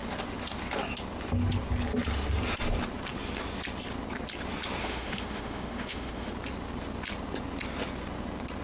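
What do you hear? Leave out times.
A person eating close to the microphone: chewing and mouth sounds with many small sharp clicks throughout.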